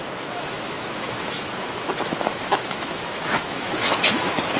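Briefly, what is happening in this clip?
Two ferrets play-fighting on bedding: scuffling and scratching, with scattered short, sharp sounds.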